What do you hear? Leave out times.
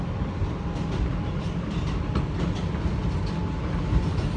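Kawasaki R160B subway car with Siemens propulsion in motion on elevated track, heard from inside the car: a steady rumble of wheels on rail with scattered clicks over the rail joints. Faint whines that glide slowly in pitch sound now and then over the rumble.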